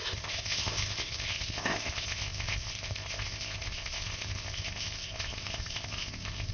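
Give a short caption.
Pork frying in hot oil: a steady, dense crackling sizzle.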